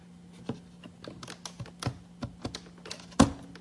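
Flathead screwdriver pressing and levering a plastic retaining clip out of a Corvette front grille: a run of small irregular plastic clicks and taps, with one louder click about three and a half seconds in.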